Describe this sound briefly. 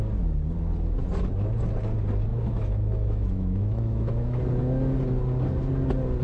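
Off-road 4x4's engine running under throttle, its pitch rising and falling as the revs change.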